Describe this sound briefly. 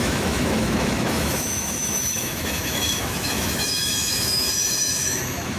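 Freight train cars rolling steadily past, steel wheels rumbling on the rails.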